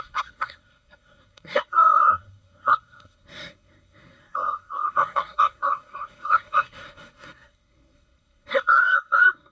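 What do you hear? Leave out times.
A person's high-pitched, squeaky fits of crazy laughter in quick bursts, with short breaks in between.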